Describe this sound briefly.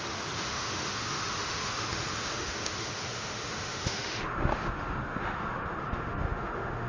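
Steady rushing air noise.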